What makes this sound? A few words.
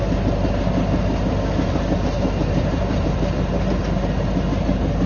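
rotavator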